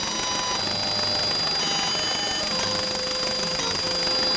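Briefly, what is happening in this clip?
Steady hiss with several thin, steady, high-pitched tones over it; a lower tone switches on and off and short beeps come and go.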